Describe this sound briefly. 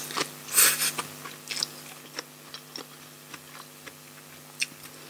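A person chewing and crunching crisp raw vegetables and papaya salad close to the microphone, in irregular crunchy bites.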